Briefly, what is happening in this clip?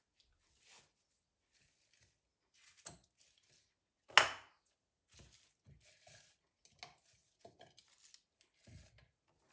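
Scattered kitchen handling sounds during food preparation: short knocks and clatters of utensils, dishes and a cutting board.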